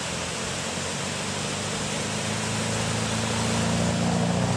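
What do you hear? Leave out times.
Steady rushing noise.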